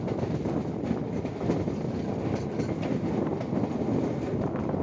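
MEMU electric train running at speed, heard from on board: a loud, steady rumble and rush of wheels on the rails.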